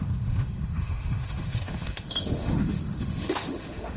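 Footsteps on dry leaves, pine needles and twigs on a forest floor, irregular steps, over a steady low rumble of wind on the microphone.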